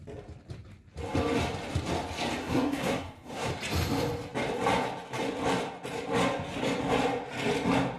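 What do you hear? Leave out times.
Rough, repeated scraping strokes, a rubbing or rasping sound of something being worked by hand.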